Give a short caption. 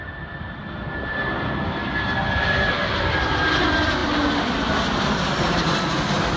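Twin-engine jet airliner at take-off power climbing out overhead.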